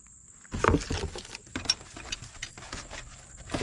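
Rummaging noise from a backup-camera kit's foam-lined box: rustling and light knocks of parts being moved around inside, with a louder bump about a second in.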